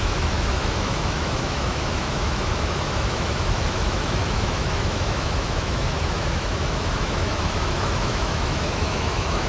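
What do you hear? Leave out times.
Water pouring over a low dam spillway and crashing onto the rocks below: a steady, even rush.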